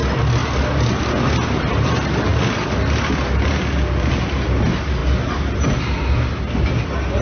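Botchan train replica locomotive's diesel engine running with a steady, pulsing low rumble. A brief high squeal comes near the end.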